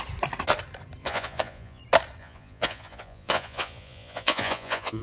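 Small portable stereo being bashed against pavement and concrete: about a dozen irregular sharp knocks and clatters, the loudest about two seconds in.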